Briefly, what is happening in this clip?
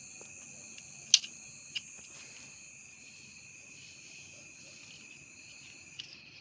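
Crickets trilling steadily, with a dozen or so sharp metallic clicks and knocks scattered through it as the tractor's brake disc and actuator parts are handled.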